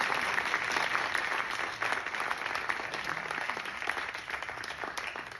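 Audience applause: many hands clapping at once, loudest at first and slowly dying down toward the end.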